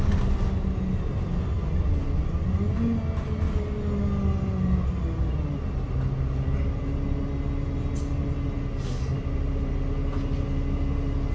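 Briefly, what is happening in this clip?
Alexander Dennis Enviro200 MMC single-decker bus heard from inside the passenger saloon: the diesel engine and drivetrain running as it drives.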